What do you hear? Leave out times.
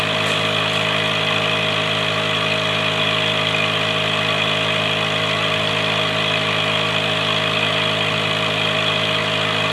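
Aquarium air pump humming steadily, with air from an air stone bubbling up through the water.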